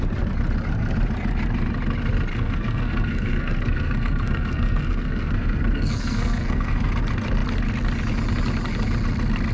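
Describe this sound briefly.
Boat's outboard motor running steadily at slow trolling speed, heard from on board.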